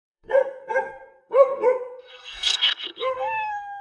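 Small dog barking: about four short yaps, then a longer drawn-out call near the end that falls slightly in pitch.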